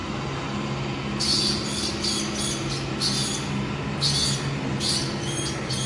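A mouse squeaking repeatedly at a cat: a string of short, shrill squeaks in irregular bursts, starting a little over a second in, over a steady low hum.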